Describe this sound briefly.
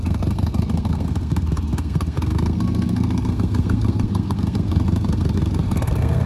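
Vintage British motorcycle engines, Vincent and Triumph twins, running close by, with the throttle blipped now and then so the pitch rises and falls.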